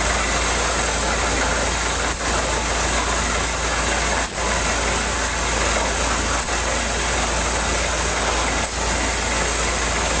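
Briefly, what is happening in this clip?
A borewell drilling rig and its truck-mounted ELGI air compressor running.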